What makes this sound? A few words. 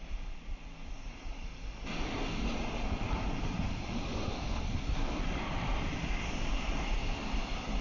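pressure washer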